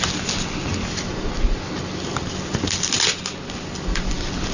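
Rustling, scratchy brushing noises from a rubber grooming glove being worked over a cat's fur, with two louder strokes close together about three seconds in.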